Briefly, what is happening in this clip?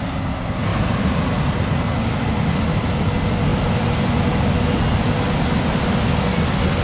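Large diesel farm machinery running steadily, with engine hum and mechanical noise.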